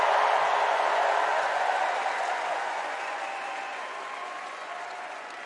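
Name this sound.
crowd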